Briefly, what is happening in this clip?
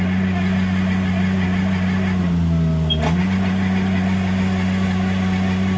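Mini loader's engine running steadily at high speed while it drives a chain trencher attachment through sandy soil.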